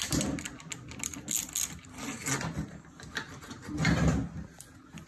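Socket ratchet clicking in quick runs as a handlebar clamp bolt on a pit bike is backed out, with a duller knock about three and a half seconds in as the metal handlebar is handled.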